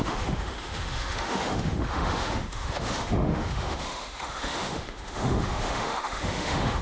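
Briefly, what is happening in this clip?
Wind buffeting the microphone over the hiss and scrape of skis sliding on spring snow during a fast downhill run, rising and falling in gusts.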